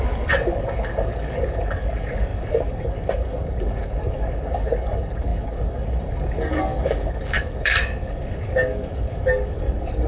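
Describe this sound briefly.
Pool water heard through an underwater camera: a steady, muffled low rumble with scattered short clicks and knocks.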